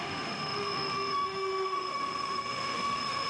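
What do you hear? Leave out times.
JR Kyushu 811/813 series electric multiple-unit train running past at close range: steady wheel-on-rail rumble with high, steady squealing tones and a few motor whines that glide in pitch.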